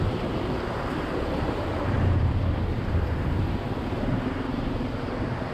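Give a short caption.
Steady street noise: a low rumble of traffic on the wet road, mixed with wind buffeting the microphone.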